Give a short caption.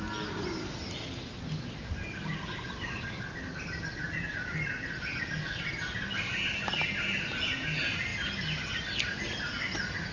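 Background birdsong: many small birds chirping steadily, busier at times, over a faint low rumble, with a few sharp clicks.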